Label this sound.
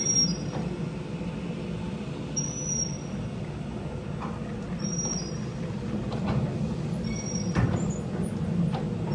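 train wheels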